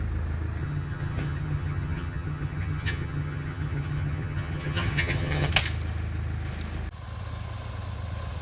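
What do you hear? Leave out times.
Off-road SUV engine running low and steady while the vehicle crawls over a steep, rocky dirt trail, with a few sharp knocks of rock and clatter from the wheels and underbody.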